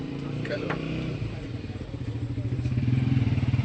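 A motor vehicle engine, likely a motorcycle, running with a low pulsing hum that grows louder over the second half.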